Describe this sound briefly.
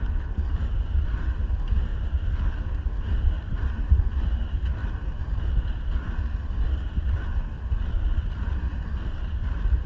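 Inline skate wheels rolling steadily over asphalt, a continuous low rumble of road noise with wind buffeting the microphone.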